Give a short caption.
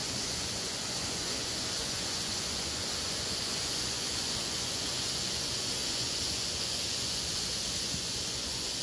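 Steady rush of the River Ribble's water pouring over the rock ledges of Stainforth Force waterfall.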